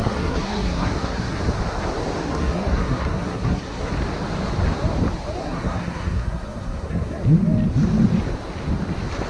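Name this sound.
wind and surf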